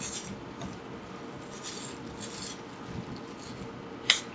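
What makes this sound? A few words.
lens paper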